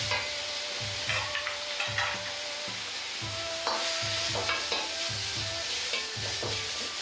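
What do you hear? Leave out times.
Pork and vegetables sizzling as they are stir-fried in a hot wok over a gas flame, with a metal ladle scraping and clanking against the wok's sides.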